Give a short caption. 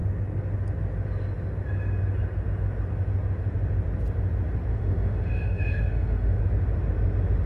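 Diesel-electric freight locomotives approaching slowly, their engines giving a steady low rumble that grows somewhat louder as they near.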